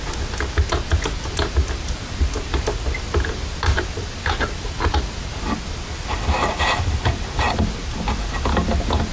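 Long fingernails tapping and clicking on a nail polish bottle and its cap in irregular, sharp taps, the loudest about four seconds in. A short stretch of handling noise comes around seven seconds in.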